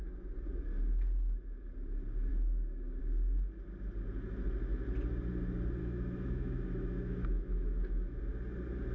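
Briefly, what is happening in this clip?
A four-wheel-drive vehicle driving along beach sand: its engine runs steadily, the pitch drifting up and down a little with the throttle, over a heavy low rumble.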